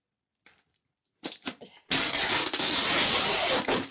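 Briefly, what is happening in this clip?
A cardboard parcel being torn open by hand: brown packaging and tape ripping and the box rustling and crackling in irregular bursts.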